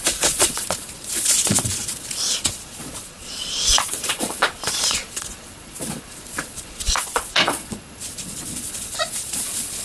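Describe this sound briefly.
A cat at play with a toy on carpet: scattered light rustles, crinkles and taps.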